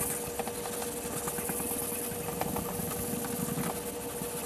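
Hand sanding a fiberglass spoiler with 320-grit sandpaper: a steady scratchy rubbing, with a constant faint hum underneath.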